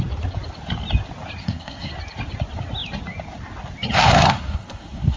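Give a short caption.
A grey horse trotting on a soft dirt arena, its hooves landing in repeated dull thuds.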